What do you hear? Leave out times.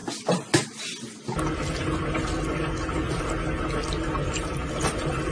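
A quick run of sharp clicks and knocks.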